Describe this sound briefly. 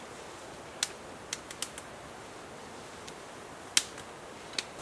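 Dry twigs and kindling snapping and crackling in scattered sharp clicks as a small fire is started.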